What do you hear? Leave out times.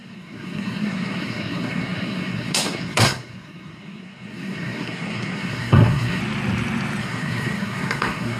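Jaggery syrup with grated coconut bubbling and sizzling gently over a low gas flame in a non-stick pan. Sharp knocks.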